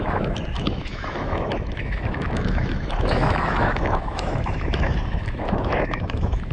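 Wind buffeting a helmet-mounted action camera's microphone as a mountain bike descends a wet dirt trail at speed, with tyres on the mud and frequent small clicks and rattles from the bike.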